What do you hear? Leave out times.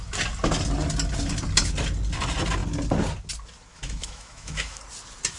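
Plastic tandem sit-on-top kayak being pushed along a paved path on its stern wheel: a steady low rumble with occasional knocks and scrapes.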